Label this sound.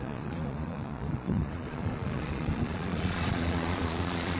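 road traffic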